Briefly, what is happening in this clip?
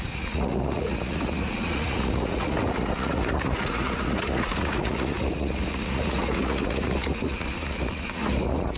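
Mountain bike riding down a dirt forest trail: steady tyre noise on the dirt and wind buffeting the microphone.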